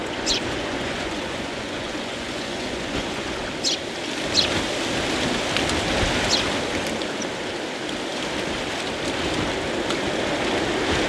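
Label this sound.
rain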